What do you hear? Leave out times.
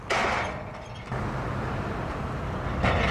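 Aggressive inline skates on concrete and metal rails: stretches of rolling and grinding noise broken by several sharp clacks and slaps of skates hitting rails and landing.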